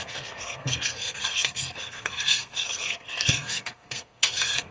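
A utensil stirring melted butter in a stainless steel saucepan, scraping the pan in quick rasping strokes about three a second, with a brief pause near the end.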